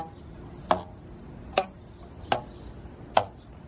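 Rubber bands stretched across a homemade box lyre plucked one at a time: five short twanging notes, one a little less than a second apart, each band sounding a different tone.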